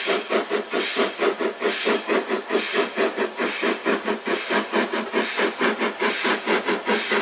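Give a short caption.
Steam locomotive working hard.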